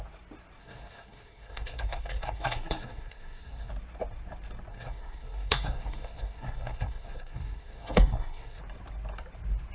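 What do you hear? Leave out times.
Sizzix Big Shot hand-cranked die-cutting machine cutting a circle die through cardstock.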